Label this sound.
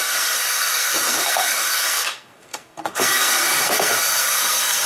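electric screwdriver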